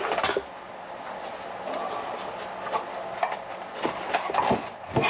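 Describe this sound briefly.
Scattered knocks and clatter of hard objects being handled.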